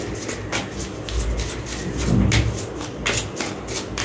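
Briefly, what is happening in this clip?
A tarot deck being shuffled by hand.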